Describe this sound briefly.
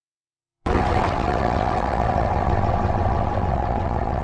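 Pickup truck carrying a truck camper driving slowly away on a gravel road, its engine running steadily with a low hum that fades slightly as it pulls away.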